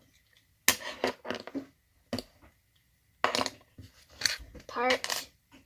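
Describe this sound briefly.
Small plastic Lego pieces and minifigures clicking and tapping against each other and the tabletop as they are handled.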